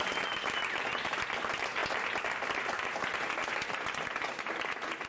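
Audience applauding: many hands clapping densely, the applause slowly thinning and growing quieter toward the end.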